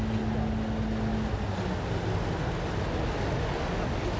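Vaporetto waterbus engine running underway, with water rushing along the hull. A steady low hum stops about one and a half seconds in.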